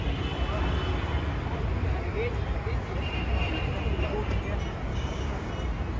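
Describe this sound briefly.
Busy street traffic: vehicle engines running and car horns tooting in short blasts several times.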